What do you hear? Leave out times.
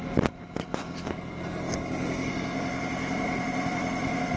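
Small wooden boat's motor running steadily under way, with a few sharp knocks.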